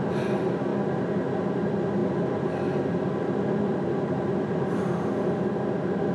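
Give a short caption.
A recording of two industrial fans played back as background white noise: a steady, dense whir with several constant hum tones, unchanging throughout. A few faint short ticks sit over it.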